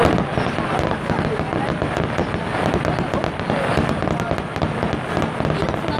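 Aerial firework shells bursting in a dense barrage, sharp bangs following one another irregularly, several a second.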